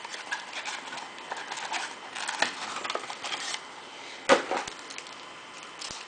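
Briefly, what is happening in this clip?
Crinkling and tearing of a foil trading-card pack wrapper being opened by hand, with scattered clicks and taps from handling the pack.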